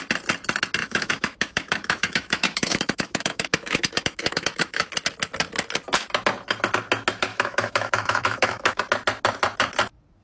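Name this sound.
plastic clicking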